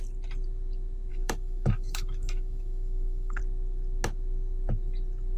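A handful of faint, scattered computer mouse clicks over a steady low hum.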